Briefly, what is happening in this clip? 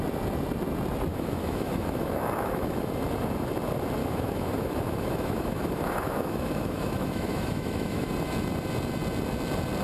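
Wind rushing over a Multiplex EasyStar RC glider's onboard camera in flight.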